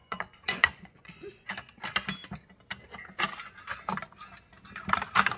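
Irregular metallic clicks and clinks as a steel circular-saw blade and an Allen wrench are handled and fitted onto a compact cordless circular saw, with a quicker run of clinks near the end.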